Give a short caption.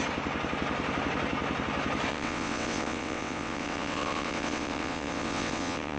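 Engine of a circular saw machine running steadily at an even speed.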